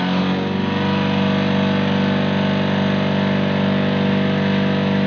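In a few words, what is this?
chopper machine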